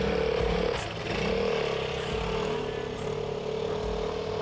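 Vespa scooter's single-cylinder engine running as the scooter pulls away and rides off, its note changing about a second in.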